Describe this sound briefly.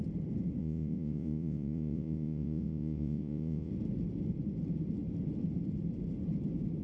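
Steady low rumble of a jet airliner's cabin in flight, the engines and airflow heard from inside at a window seat.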